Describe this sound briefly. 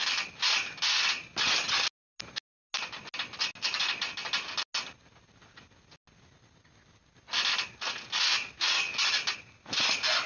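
Trampoline springs creaking and squeaking in irregular bursts as someone moves and shifts weight on the mat.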